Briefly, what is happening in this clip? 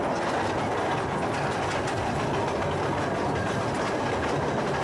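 457 mm gauge miniature steam train running with passengers aboard: a steady rumble and clatter of the cars' wheels on the track.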